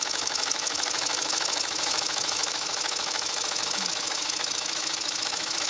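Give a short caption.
Sewing machine running steadily at speed, its needle stitching through fabric with a fast, even mechanical clatter.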